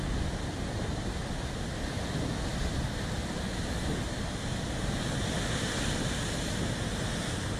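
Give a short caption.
Big ocean waves breaking against coastal rocks: a loud, continuous rushing of surf and white water that swells a little at times, with wind buffeting the microphone.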